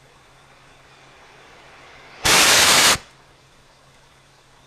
Bursts of steam from a pipe at the back of the mill. Walking Holme